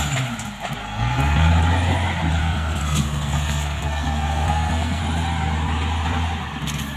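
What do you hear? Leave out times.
CAT D6R XL bulldozer's diesel engine working under load, its pitch dipping and picking up again several times, with scattered sharp knocks and cracks.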